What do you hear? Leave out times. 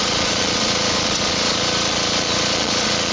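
Diesel generator engine running steadily under an electrical load of about 1500 watts.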